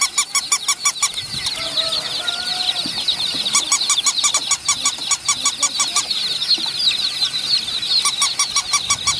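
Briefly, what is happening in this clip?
Baby chicks peeping continuously with rapid high chirps.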